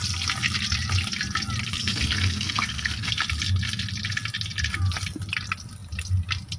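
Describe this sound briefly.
Whole fish deep-frying in hot oil in a wok: continuous sizzling with many small crackling pops.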